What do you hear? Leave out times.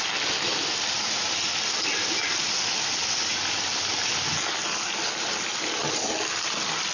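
Pork and potato pieces sizzling in hot oil in a metal wok-style pan, a steady frying hiss. A metal spoon scrapes and knocks against the pan as the food is stirred.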